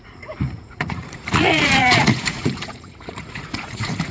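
Water splashing and sloshing in a plastic kiddie pool as a German shepherd moves about in it. About one and a half seconds in comes a short falling cry.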